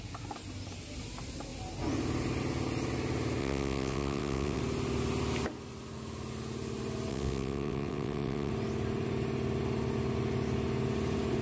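Heavy machine's engine that comes in abruptly about one and a half seconds in, after a few faint clicks, and runs steadily. It breaks off for a moment just before six seconds, then runs on, slowly getting louder.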